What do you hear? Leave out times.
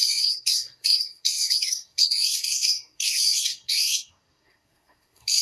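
A flock of Fischer's lovebirds chattering.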